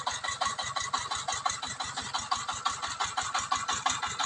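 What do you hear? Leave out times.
Single-cylinder diesel engine of a công nông farm truck chugging steadily, an even run of rapid beats, as the truck crawls up a rocky slope.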